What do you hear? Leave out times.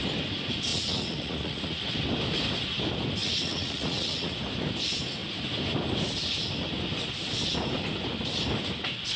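Train running along the track, heard from on board: a steady loud rumble of wheels on rail with irregular clicks and rattles.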